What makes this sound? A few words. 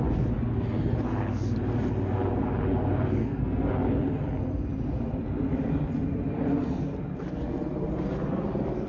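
aircraft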